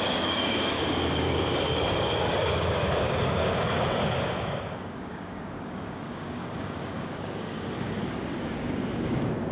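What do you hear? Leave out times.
A British Airways Boeing 747-400 passes low overhead on landing approach, its four jet engines whining with high tones that slide down in pitch.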